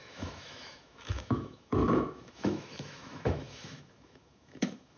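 Several short knocks and bumps close to the microphone, the loudest about two seconds in, with quiet between them.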